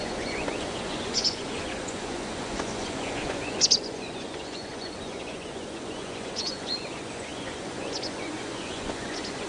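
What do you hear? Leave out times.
Woodland songbirds calling with short, scattered chirps.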